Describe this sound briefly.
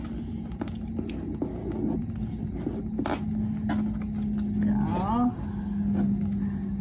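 A woman humming low, long-held notes that change pitch a few times.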